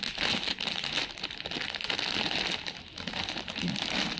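Clear plastic jewellery cover crinkling as it is handled and a gold-coloured necklace is pulled out of it. Loudest about half a second in, fading near the end.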